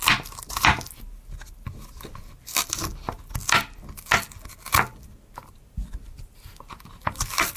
Sound of a knife cutting an onion